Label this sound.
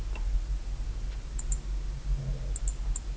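computer mouse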